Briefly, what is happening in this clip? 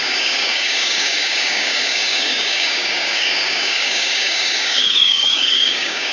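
Brazing torch flame hissing steadily as it heats a copper refrigerant line joint on an evaporator coil for brazing.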